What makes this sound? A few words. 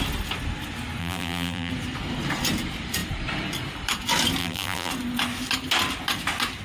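knocking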